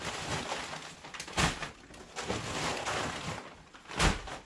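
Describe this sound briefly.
Plastic sacks of salt and sand rustling and crinkling as they are dragged and shifted, with three heavy thuds as sacks are dropped.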